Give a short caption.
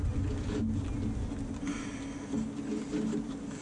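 Small irregular clicks, taps and scrapes of metal as hands work a loosened power steering hose fitting on a bus's steering gearbox.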